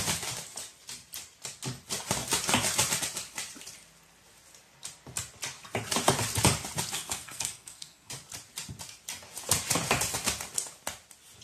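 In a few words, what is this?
bird bathing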